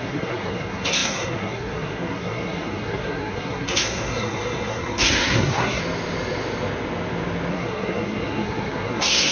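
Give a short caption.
Stainless-steel railcar toilet going through its flush cycle.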